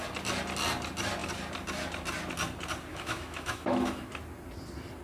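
Hand-trigger spray bottle squirted over and over, a string of short hissing sprays with plastic clicks from the trigger.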